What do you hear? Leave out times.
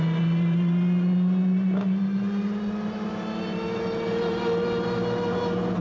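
Supercar engine running at fairly steady revs, its pitch drifting slowly up and down.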